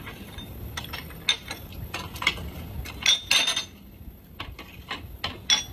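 Plates and bowls clinking and clattering as dishes are moved off the table: a string of sharp knocks and clinks, with a brighter ringing clink about three and a half seconds in.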